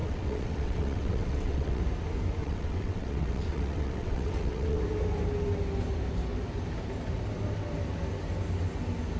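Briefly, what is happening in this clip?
Bombardier Innovia C801 rubber-tyred light rail train running, heard from inside the car: a steady low rumble of the ride, with a motor whine that glides up and down in pitch a few times.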